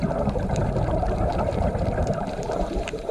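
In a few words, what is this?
water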